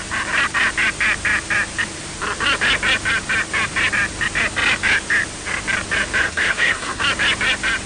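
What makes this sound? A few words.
gannet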